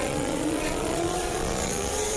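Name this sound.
car engine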